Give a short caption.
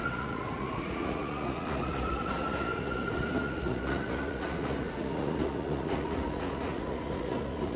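New York City subway train running through the station, its wheels rumbling and clacking over the rail joints with some wheel squeal.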